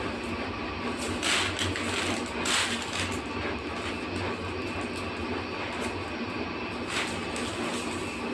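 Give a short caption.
Plastic packaging crinkling as a new handbag is handled and lifted out of its wrapping.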